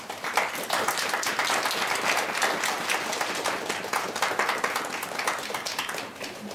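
A group applauding, many hands clapping together, dying away near the end.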